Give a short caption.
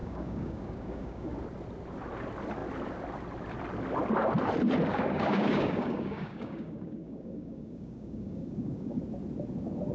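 Wind and sea noise on an open boat.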